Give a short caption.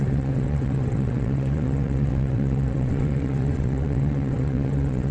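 Steady car cabin noise while cruising at highway speed: an even engine drone with tyre and road rumble underneath.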